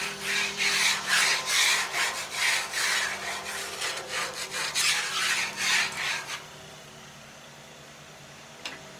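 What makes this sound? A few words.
spatula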